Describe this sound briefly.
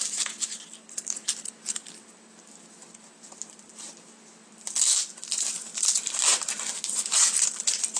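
Plastic card packaging being pulled and torn open by hand, crinkling and ripping in irregular bursts with pauses between.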